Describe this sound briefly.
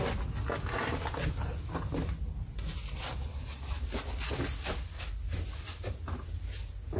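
Footsteps on loose rock rubble in a narrow mine tunnel: an irregular run of crunches, scrapes and clicks.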